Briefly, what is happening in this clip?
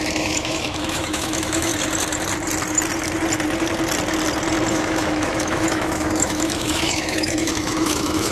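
Sonalika 750 tractor engine running steadily under load while the chain trencher behind it digs, with a fast, constant mechanical clatter from the digging chain over the engine hum.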